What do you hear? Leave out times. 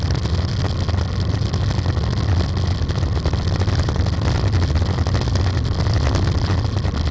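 Wind buffeting on a bike-mounted camera's microphone while riding: a loud, steady low rumble with no breaks.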